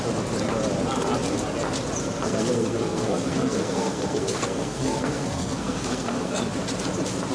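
Indistinct chatter of a small group walking together, with scattered footsteps and light clicks.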